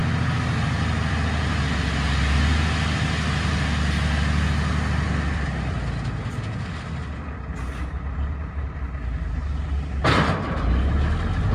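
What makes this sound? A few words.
vehicle engine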